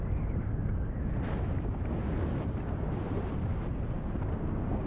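Erupting volcanic vent throwing up lava: a loud, steady deep rumble.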